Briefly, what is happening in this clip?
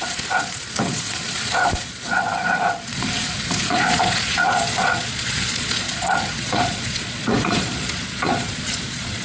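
Chopped garlic sizzling in hot oil in a nonstick frying pan, stirred with a wooden spatula: a steady sizzle with repeated irregular scrapes and knocks of the spatula on the pan.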